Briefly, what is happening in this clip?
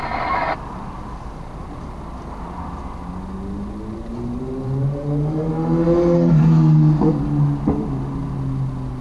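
Street traffic heard from inside a car stopped in a queue.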